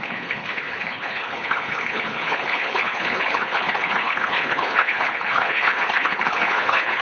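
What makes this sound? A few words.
audience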